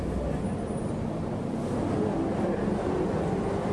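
A man's voice speaking indistinctly into a handheld microphone, over a steady low rumbling noise that is as loud as the voice.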